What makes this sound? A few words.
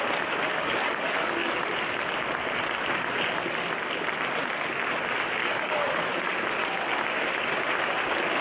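applause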